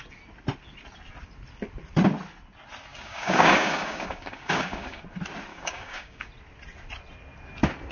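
Scattered knocks and clatter from gear and fish being handled, with a short scraping rustle about three and a half seconds in, over a steady low rumble.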